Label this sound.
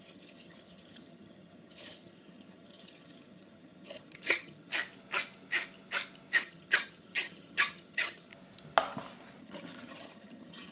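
stick blender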